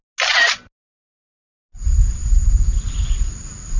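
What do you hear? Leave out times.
Steady high-pitched insect drone with a low rumble of wind on the microphone.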